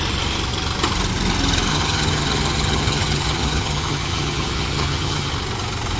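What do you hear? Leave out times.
John Deere 5050D tractor's three-cylinder diesel engine running under load as it pulls a tine cultivator through wet, muddy soil.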